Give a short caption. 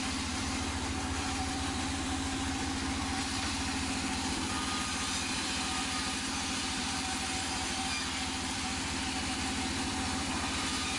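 Large sawmill band saw running steadily with a constant motor hum while its blade rips teak boards lengthwise. The cutting noise swells and eases several times as each board is pushed through the blade.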